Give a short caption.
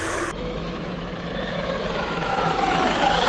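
WLToys 124019 RC buggy's electric motor whining as the buggy drives back and forth past the listener.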